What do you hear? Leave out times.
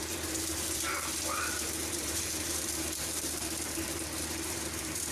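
Dosa batter sizzling and crackling on a hot tawa as oil is dabbed around it, over a steady low hum.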